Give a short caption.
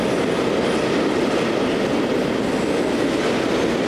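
Freight train wagons rolling past over the rails with a steady rumble. Faint, brief wheel squeals come through now and then.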